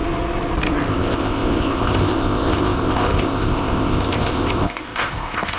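Wind rushing over the microphone of a mountain bike being ridden at speed, with a steady hum under it. The rush drops away sharply about five seconds in, leaving a few light clicks.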